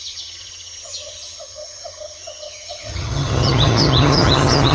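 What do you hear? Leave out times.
Birds chirping and tweeting in a woodland ambience.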